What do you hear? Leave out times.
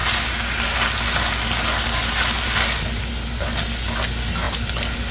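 Chicken and cucumber strips sizzling in a hot wok while being stir-fried, with frequent light clicks of chopsticks against the pan as they are stirred.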